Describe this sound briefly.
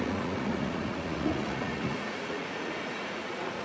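A DB class 212 diesel-hydraulic locomotive and its train of passenger coaches running past close by: the engine running under the rumble and clatter of wheels on the rails.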